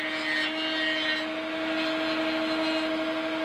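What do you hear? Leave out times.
Electric motor running at a steady hum, driving a rotary cutter that carves a wooden bowl blank.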